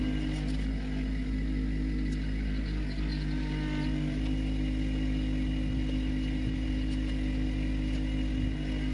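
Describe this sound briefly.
Kubota 26 hp compact diesel tractor engine running steadily, with a few faint knocks.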